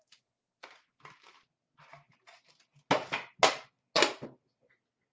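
Handling sounds from a metal trading-card tin being opened and its foil packs taken out: light clicks and rustles, then three louder knocks about half a second apart in the second half.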